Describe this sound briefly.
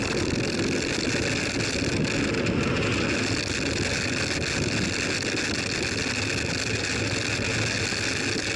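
Steady rush of wind over the microphone and tyre noise from a bicycle rolling along a tarmac road.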